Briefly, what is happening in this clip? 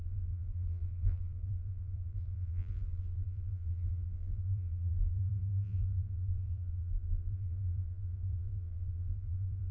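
Passenger train rolling slowly out of a station, heard from inside a carriage: a steady low rumble with a few faint knocks.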